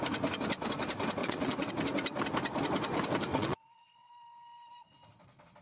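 Narrow-gauge steam tank locomotive passing close by, loud with rapid, even exhaust beats and wheel-on-rail noise. After a sudden cut about three and a half seconds in, a single steam whistle blast of a little over a second sounds from further off, then the engine's beats carry on faintly.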